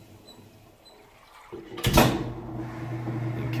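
Kenmore 800 series top-load washer, quiet at first, then about two seconds in the lid shuts with a sharp knock and the motor kicks right back in with a steady hum: the lid safety switch is closed again and the spin cycle resumes.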